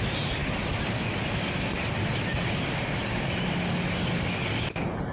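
A large flock of birds calling all at once in the trees, a dense, continuous chatter. It thins abruptly about four and a half seconds in.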